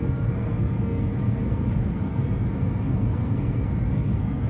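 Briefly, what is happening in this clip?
Steady cabin noise inside an Airbus A319 in flight: airflow and engine noise with a deep rumble and a few thin, steady whining tones over it.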